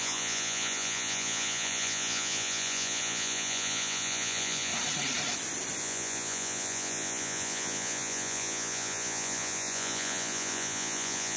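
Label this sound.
insects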